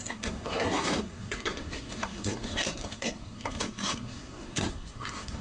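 Hard plastic clicks and clatter from a cordless-tool battery pack and its charger being handled and fitted together on a workbench, a string of irregular sharp clicks with the sharpest about two and a half seconds in.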